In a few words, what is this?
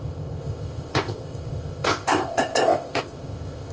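kitchen tongs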